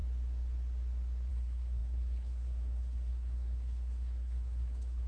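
Steady low electrical hum with an even hiss from the recording's microphone chain, with two faint ticks, one near the middle and one near the end.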